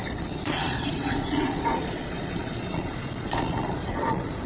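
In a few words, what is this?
skimmer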